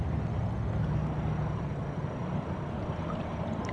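Steady rush of shallow river water flowing around the landing net, with a few faint splashes near the end.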